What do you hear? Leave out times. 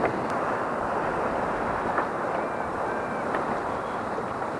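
Wind rushing over the camera microphone, mixed with choppy water and surf breaking, a steady noise with a few faint ticks.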